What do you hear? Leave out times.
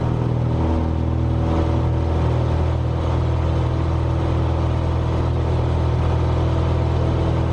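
Single-engine light airplane's piston engine and propeller at full takeoff power, heard from inside the cockpit as a loud, steady engine note.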